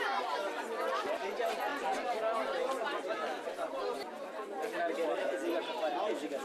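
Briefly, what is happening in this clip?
A group of children chattering, many voices talking at once and overlapping, with no single speaker standing out.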